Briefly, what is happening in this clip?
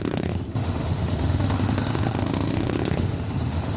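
Motorcycles riding past one after another, each engine's pitch rising and falling as the riders open and ease the throttle.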